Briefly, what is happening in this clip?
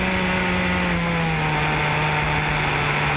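Radio-control model airplane's motor and propeller running steadily, heard up close from a camera mounted on the airframe.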